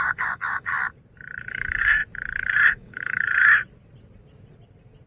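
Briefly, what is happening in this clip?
Frogs calling.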